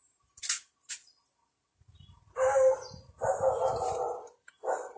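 A dog barking: a few drawn-out barks beginning about two and a half seconds in, the last two shorter.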